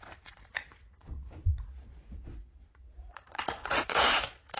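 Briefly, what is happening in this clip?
Thin plastic wrappers from Zuru 5 Surprise Mini Brands pieces being torn open and crinkled by hand, in four separate bursts of rustling with quiet handling between.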